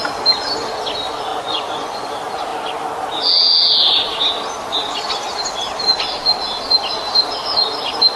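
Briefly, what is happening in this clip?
Birds calling in open parkland.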